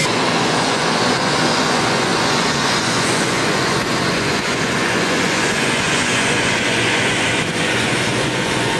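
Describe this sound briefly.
Airbus A320 jet engines running, a steady high whine over a broad rumble.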